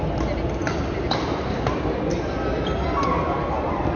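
Badminton rackets hitting a shuttlecock: a rally of sharp clicks at irregular spacing through the first three seconds, with a short squeak about three seconds in, over the echoing murmur of voices in a large sports hall.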